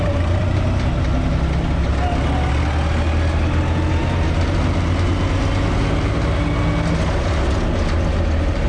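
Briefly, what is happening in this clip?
UTB 445 tractor's four-cylinder diesel engine running loud and steady as the tractor drives along, heard from inside its open cab, with a fainter whine that drifts slowly up and down in pitch.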